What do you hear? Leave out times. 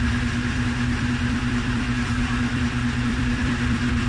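A steady motor hum holding one low tone over a low rumble.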